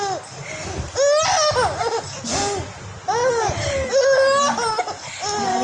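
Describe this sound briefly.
Baby laughing in a string of short, high-pitched squeals and giggles with brief pauses between them.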